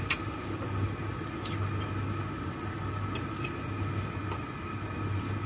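Covered pot simmering on an electric cooktop: a steady low hum with a faint steady whine and soft bubbling, with a few light clinks scattered through.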